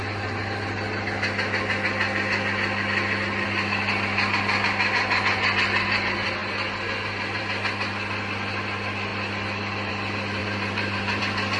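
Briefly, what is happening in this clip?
Electric mixian (rice noodle) extruding machine running.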